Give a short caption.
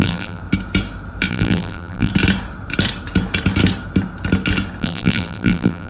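Popcorn popping in a glass-lidded pan on the stove.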